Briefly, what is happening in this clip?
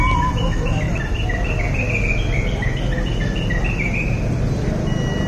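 Outdoor night ambience with crickets.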